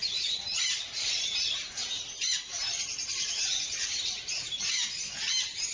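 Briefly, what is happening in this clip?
A room full of caged pet birds, budgerigars and parrots among them, chirping and squawking together in a dense, unbroken chorus, with many short, sharp calls standing out.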